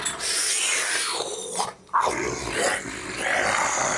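Rough, breathy, growl-like vocal sounds in a few bursts, with a short break about two seconds in.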